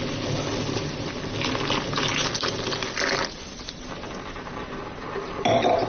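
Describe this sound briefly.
Tea boiling quietly in a steel saucepan on a gas stove as milk is poured in, with light clinks of metal.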